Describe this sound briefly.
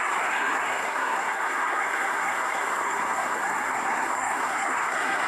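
Road traffic.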